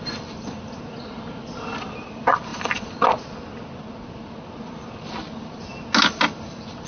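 Nylon strap of a bimini top being pulled through its buckle and tightened by hand: a handful of short, sharp rasps and clicks in two clusters, one about a third of the way in and one past the middle.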